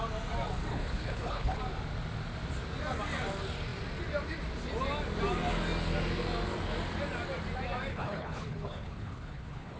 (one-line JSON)
{"title": "Sec., Mingdeng Rd., Ruifang Dist., New Taipei City - Taxi drivers", "date": "2012-06-05 17:32:00", "description": "In the square in front of the station, Taxi drivers\nSony PCM D50+ Soundman OKM II", "latitude": "25.11", "longitude": "121.81", "altitude": "63", "timezone": "Asia/Taipei"}